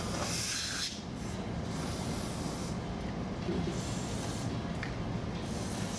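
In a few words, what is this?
aerosol spray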